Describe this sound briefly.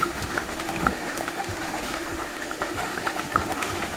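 Chicken curry with potatoes bubbling and crackling in a pot on a gas stove.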